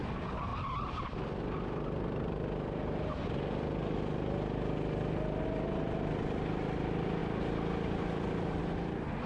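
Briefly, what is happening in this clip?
Go-kart engine running hard on a lap.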